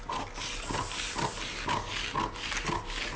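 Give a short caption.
Scissors cutting through pattern paper: a quiet, irregular run of snips and crackles, with the paper rustling as it is turned.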